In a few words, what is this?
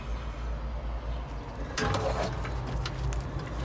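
tractor seat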